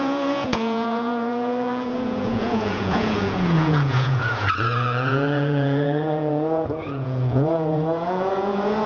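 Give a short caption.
Renault Clio RS rally cars' four-cylinder engines revving hard, the pitch climbing under acceleration and falling sharply on lifts and downshifts, several times over as cars pass one after another, with some tyre squeal in the corners.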